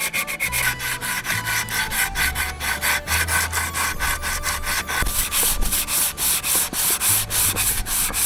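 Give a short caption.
Coarse 120-grit sandpaper on a hand sanding block rubbed over a raw wooden cutting board in quick, even back-and-forth strokes: the first, coarsest pass to smooth the board's rough surface.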